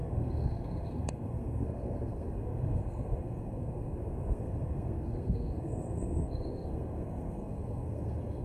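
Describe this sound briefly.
Open-field ambience: a steady low rumble.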